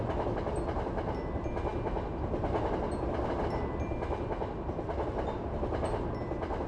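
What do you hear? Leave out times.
Electric passenger train passing at speed over a level crossing.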